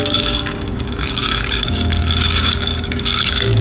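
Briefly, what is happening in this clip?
Ice cubes in a glass of iced latte clinking repeatedly against the glass and each other as a straw stirs them.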